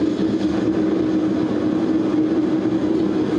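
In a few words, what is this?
gas forge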